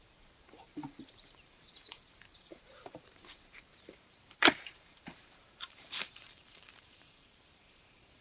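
Dry dead branches cracking and snapping as they are broken and pulled from a pile, with light crackling of twigs and one sharp snap about four and a half seconds in, then a second, softer crack.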